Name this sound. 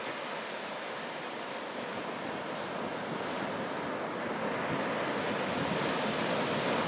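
ocean surf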